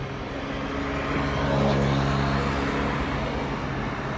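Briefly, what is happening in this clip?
A motor vehicle passing by.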